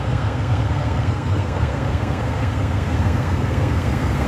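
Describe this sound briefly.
Freight train of oil tank wagons rolling by at a distance: a steady low rumble that swells briefly a few times.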